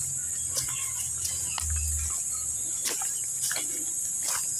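Insects droning steadily at a high pitch, with footsteps crunching now and then on dry leaves and twigs.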